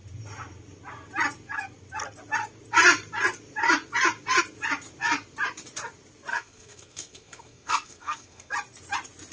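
A dog barking in a rapid run of short barks, about two to three a second, loudest around three to five seconds in.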